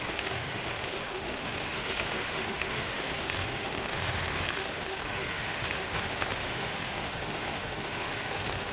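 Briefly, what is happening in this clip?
Bicycle riding on a brick-paved cycle path beside a busy road, heard from a camera on the bike: a steady rush of passing car traffic and riding noise, with small rattles and knocks as the bike goes over the paving.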